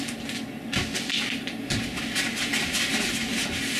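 Cloth rubbing over a paper photograph, smoothing it onto card in small strokes: a run of soft, uneven swishes, with a couple of sharper rustles about a second in.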